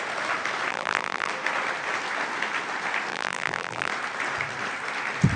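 Audience applauding: dense, steady clapping from a hall full of people, with a brief low thud near the end.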